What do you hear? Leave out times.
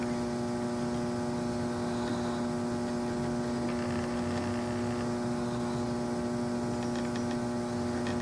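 Steady electrical hum with faint scratching and occasional light ticks from a hand checkering tool cutting lines into a walnut gun stock.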